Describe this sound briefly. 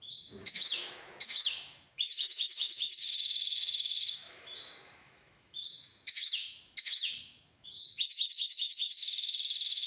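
European goldfinch singing.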